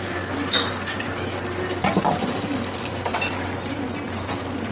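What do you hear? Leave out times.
Beaten egg sizzling in a hot oiled rectangular tamagoyaki pan over a gas flame.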